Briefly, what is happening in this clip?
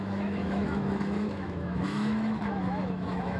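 Off-road 4x4 engine revving hard under load in mud, its pitch climbing and dropping again and again, with spectators' voices and shouts over it.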